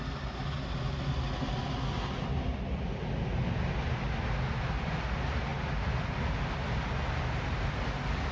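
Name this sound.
steam locomotive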